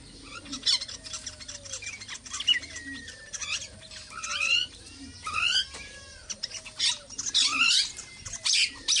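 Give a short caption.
Common mynas calling in an aviary.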